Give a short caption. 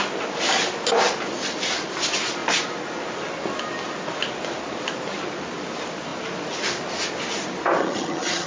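Scattered knocks, clicks and rattles of small objects being handled and set down, coming in irregular bursts.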